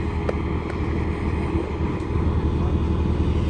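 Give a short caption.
Heavy construction machine's engine running steadily with a low, even drone.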